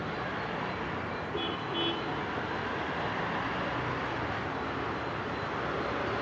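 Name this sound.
train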